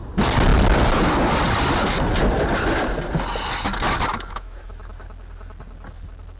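Car collision: a loud, distorted crash noise starting about half a second in and lasting about four seconds, settling into a low steady hum.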